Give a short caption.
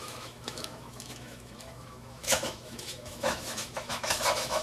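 Fillet knife cutting down a mangrove snapper's rib cage, with scratchy, crackling scraping of the blade through bone and scales on a plastic cutting board.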